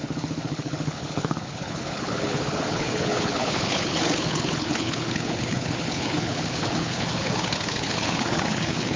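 Vintage motorcycle engines running. A close engine idles with a fast, steady beat until about one and a half seconds in, when its sound falls away as it moves off. Then a denser mix of several engines follows as the next machines ride up, one briefly rising in pitch.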